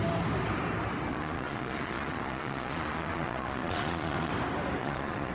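Ice-rink game sound: a steady background of spectators' voices with a couple of short knocks from play. Near the end comes one steady, high whistle blast lasting about a second, a referee's whistle stopping play.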